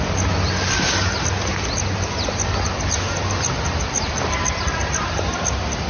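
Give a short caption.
Outdoor wildlife chirping.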